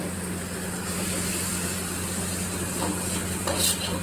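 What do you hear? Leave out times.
Steady kitchen background roar with a low mechanical hum, as noodles are stirred in a steel wok with a steel ladle.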